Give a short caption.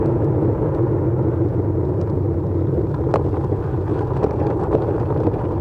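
Steady wind and road noise of a bicycle being ridden along a road, with car traffic passing.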